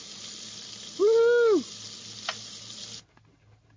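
Bacon sizzling in a frying pan, with a couple of sharp clicks from metal tongs. About a second in, a short loud whine rises and falls in pitch over the sizzle, and the sizzle cuts off suddenly near the end.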